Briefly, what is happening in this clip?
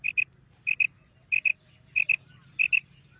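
Female common quail calling.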